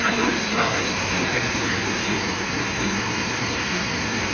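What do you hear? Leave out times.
Rubber hose extrusion production line running.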